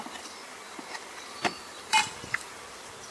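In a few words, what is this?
knocks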